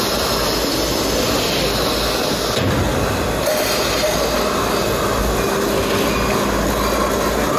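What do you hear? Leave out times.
Empty aluminium cans jostling and clinking against each other on a running slat conveyor, a steady clattering din of a beverage canning line.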